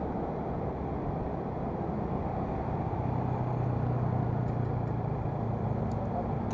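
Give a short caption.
Motor scooter engine running steadily under way, mixed with wind and traffic noise.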